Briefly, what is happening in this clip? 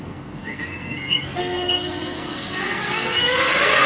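Eachine Tyro79 FPV quadcopter's brushless motors spinning up: a click.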